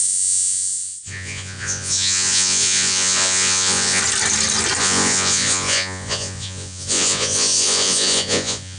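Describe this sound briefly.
Ultrasonic cleaner running a rinse cycle in distilled water with a steady high-pitched hiss from the cavitating water around the gun parts.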